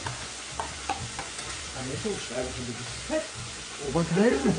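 Burger patties sizzling as they fry on the grill, a steady hiss with small crackles of spitting fat. A voice sounds briefly about four seconds in.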